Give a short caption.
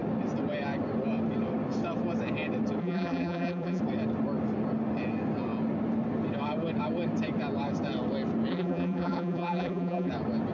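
Steady engine and road drone heard from inside the cabin of a moving car, with a man talking over it.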